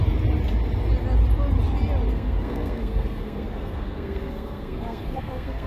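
Street ambience on a busy city sidewalk: passers-by talking over a heavy low rumble that eases off about halfway through.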